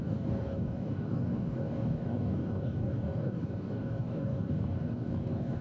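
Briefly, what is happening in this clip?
Steady cabin noise of a Boeing 737-800 in flight, heard inside the cabin over the wing: the CFM56 jet engines' drone with a few steady hums inside the rushing air noise.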